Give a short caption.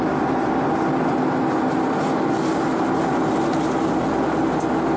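Steady cabin noise of a Boeing 757-330 in cruise, heard at a window seat over the wing: a constant engine drone and rush of air with a steady low hum.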